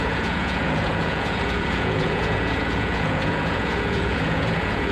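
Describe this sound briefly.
John Deere tractor engine running under steady load while pulling a New Holland 69 small square baler that is picking up and baling hay.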